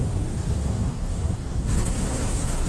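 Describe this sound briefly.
Motorcycle ridden at road speed, its engine buried under a loud, steady rush of wind and road noise.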